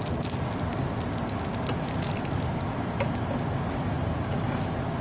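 Rice-flour and oatmeal pancake batter sizzling and crackling steadily in a hot nonstick frying pan, with a light click of a wooden spatula against the pan about three seconds in.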